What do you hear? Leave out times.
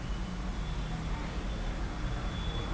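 Steady low rumble of background noise with a light hiss, and a few faint, brief high tones coming and going.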